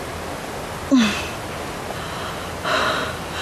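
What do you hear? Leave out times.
A girl's ragged, heavy breathing: a string of sharp gasps and breaths in and out.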